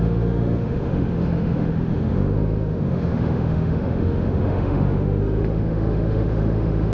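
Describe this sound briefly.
Motorcycle engine running under way, its pitch rising and falling several times with throttle and gear changes, over a steady rush of wind noise.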